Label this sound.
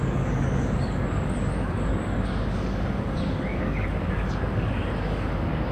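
outdoor ambience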